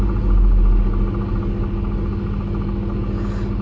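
A steady low background hum with a few fixed tones, and a brief low rumble from about half a second to one and a half seconds in.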